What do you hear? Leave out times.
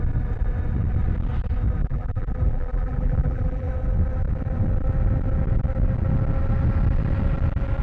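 Eahora Juliet e-bike's electric hub motor whining under power, its pitch rising slowly and steadily as the bike gathers speed, over a constant rumble of wind and road noise.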